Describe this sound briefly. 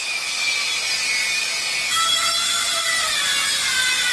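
Electric saws cutting wood.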